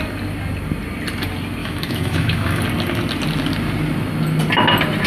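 Hot milk poured from a height into a mug of beaten coffee cream, a faint steady pouring. About four and a half seconds in come a few sharp clinks.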